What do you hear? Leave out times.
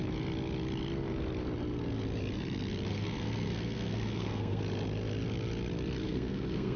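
Yamaha TTR110 pit bike's small four-stroke single-cylinder engine running hard under racing throttle, its pitch rising and falling as revs change, with other pit bike engines close by.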